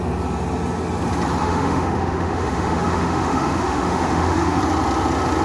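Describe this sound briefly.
Kubota PRO588i-G rice combine harvester running steadily as it cuts and takes in standing rice, a constant engine drone with mechanical clatter.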